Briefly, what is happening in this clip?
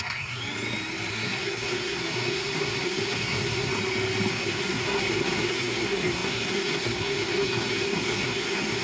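Kenwood electric hand mixer beating egg yolks in a stainless steel bowl.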